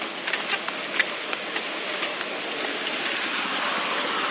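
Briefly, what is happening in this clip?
Steady outdoor background hiss with scattered small clicks and rustles.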